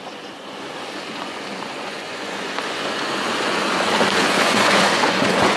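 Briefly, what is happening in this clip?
Porsche Cayenne SUV driving on a dirt track, its tyres crunching and popping over gravel and loose stones over a faint steady engine hum.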